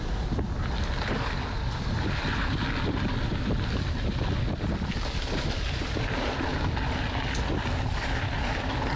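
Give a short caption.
Steady wind rumble on the microphone of a mountain bike riding fast over gravel and dirt, with tyre noise and frequent knocks and rattles from the bike on the rough ground.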